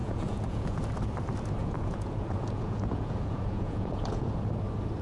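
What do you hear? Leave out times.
Hoofbeats of a horse cantering on a sand arena, with scattered sharp knocks over a steady low rumble.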